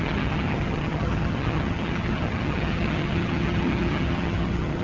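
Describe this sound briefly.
Car driving in rain: a steady rumble and hiss of tyres on a wet road.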